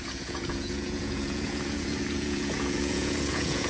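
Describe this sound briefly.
Hot oil sizzling faintly in a frying pan.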